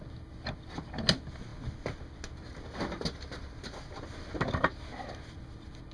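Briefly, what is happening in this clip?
Handling noise at a workbench: scattered light clicks, taps and brief rustles of small wired parts and clothing being moved by hand.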